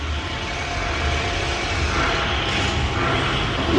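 Rumbling noise of an underground metro tunnel, a steady rumble that grows slowly louder.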